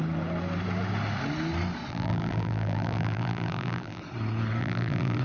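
Off-road 4x4's engine revving hard as it drives through deep mud, the pitch climbing and falling, with two brief lifts off the throttle about one and a half and three and a half seconds in.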